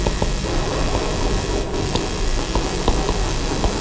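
Steady faint hiss with scattered light ticks of a stylus writing on a pen tablet.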